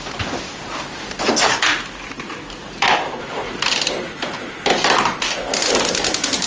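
Kitchen handling sounds at a gas stove: a small saucepan and a wooden spoon knocking and scraping on the stovetop, a few separate knocks, then a rapid run of ticking about five and a half seconds in.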